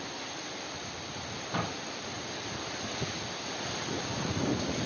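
Heavy rain pouring steadily, a dense even hiss, with a single brief knock about two seconds in.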